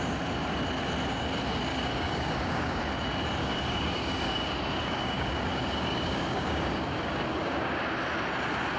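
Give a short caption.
English Electric Lightning's twin Rolls-Royce Avon turbojets running at taxi power as the jet rolls along the runway: loud, steady jet noise with a high whine held over it.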